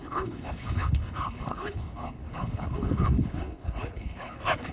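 Pocket American bully dog panting in quick short breaths, with a few brief whines, and low rumbles around three seconds in.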